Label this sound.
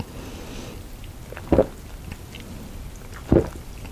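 drinking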